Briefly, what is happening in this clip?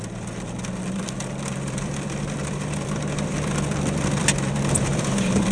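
Jeep Wrangler's engine running steadily at low speed while crawling along a trail, heard from inside the cab, growing gradually louder.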